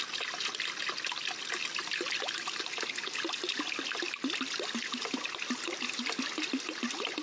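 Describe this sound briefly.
Water trickling and splashing steadily into a small fish pond from a bamboo water wheel.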